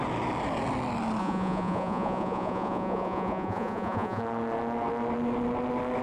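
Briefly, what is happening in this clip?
Several cars' engines running hard on a racing circuit, pitches climbing as cars accelerate through the gears and dropping as they brake or pass. The engine sound is loud and continuous.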